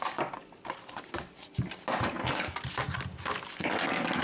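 Clicks and rustling as small hard plastic Mighty Beanz toys are handled and set down on a wooden table, a dense run of clicks and rustle from about two seconds in.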